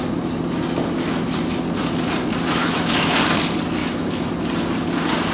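Tissue paper rustling and crinkling as a pet bird pulls and tears at it with its beak, swelling and loudest about two and a half to three and a half seconds in, over a steady low hum.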